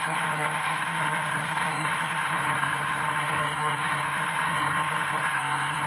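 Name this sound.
model aircraft engine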